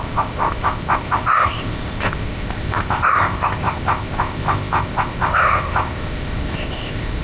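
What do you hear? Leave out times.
Chickens clucking.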